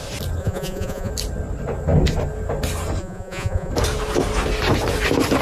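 Paper sticker-book sheets handled and turned: soft paper rustling with a few light taps and clicks, busiest in the second half.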